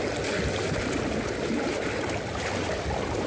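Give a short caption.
Small sea waves lapping and washing against the rocks of a seawall, with wind on the microphone. A few short sharper knocks stand out.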